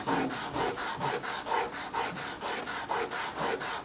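Silicon carbide wet/dry sandpaper rubbed back and forth by hand over a test piece: a quick rasping stroke about four times a second. This is the abrading step that gives the surface a dull, uniform texture so that a strain gauge will bond to it.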